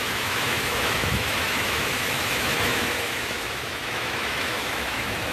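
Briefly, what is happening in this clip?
Heavy rain pouring down in a strong, gusty wind: a steady rushing hiss that swells and eases a little.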